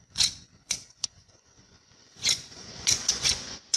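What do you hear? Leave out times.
A steel screwdriver shaft clicking and clacking against a ferrite ring magnet, snapping onto it under the magnet's strong pull.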